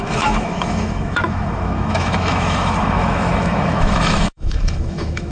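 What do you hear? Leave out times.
A knife cutting raw chicken on a metal tray.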